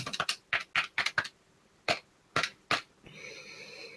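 Computer keyboard keys being typed: a quick run of about nine light clicks in the first second and a half, then a few separate taps between the second and third seconds.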